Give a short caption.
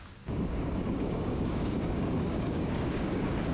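Wind buffeting a chest-mounted action camera's microphone while a bicycle is ridden.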